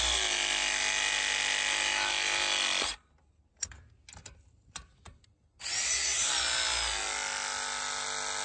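Ridgid battery press tool with MegaPress jaws crimping fittings onto black iron gas pipe. Its motor whines with a pitch that drops as the jaws close on the fitting, and stops about two and a half seconds in. After a few clicks, a second press cycle starts about five and a half seconds in and runs almost to the end.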